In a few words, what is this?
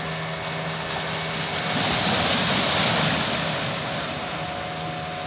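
ocean waves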